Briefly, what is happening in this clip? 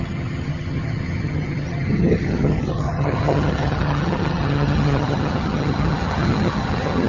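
Piston engines of light propeller aircraft running, a steady drone with a low engine hum.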